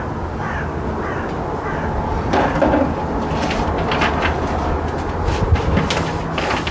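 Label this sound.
crow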